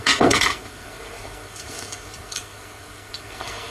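A short clatter about half a second in, a small screwdriver being put down on the workbench, followed by a few faint clicks of the model locomotive's metal chassis being handled.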